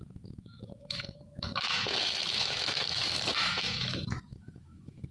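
Hot soldering iron melting through the plastic visor shell to enlarge a bolt hole: a crackling, hissing burst lasting about two and a half seconds, starting about one and a half seconds in, with sharp cracks inside it.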